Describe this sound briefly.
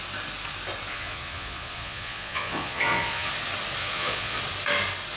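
Julienned vegetables and freshly added sliced mushrooms sizzling in an oiled wok.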